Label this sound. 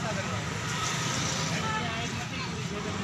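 street traffic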